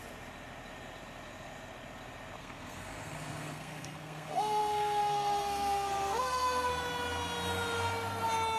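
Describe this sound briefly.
Fire engine (American LaFrance Eagle pumper) pulling out with its diesel running.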